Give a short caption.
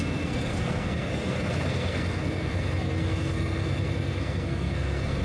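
Volvo B7RLE single-deck bus's six-cylinder diesel engine running as the bus drives along, heard from inside the passenger cabin.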